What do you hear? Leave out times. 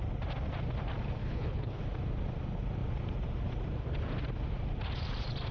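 Heavy wind noise on the action camera's microphone over the steady running of a Royal Enfield Hunter 350's single-cylinder engine at cruising speed.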